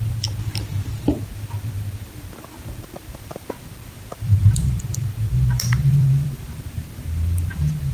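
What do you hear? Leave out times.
Plastic LEGO bricks clicking as they are handled and snapped together by hand.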